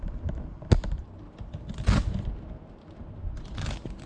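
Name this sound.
knocks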